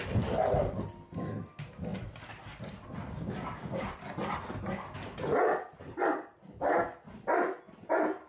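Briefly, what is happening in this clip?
Two dogs playing and scuffling around a room.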